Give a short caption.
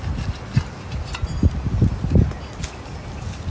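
Hand trowel digging into mulched garden soil: irregular soft thuds and scrapes as soil and wood-chip mulch are dug and pushed aside, with a few sharper clicks.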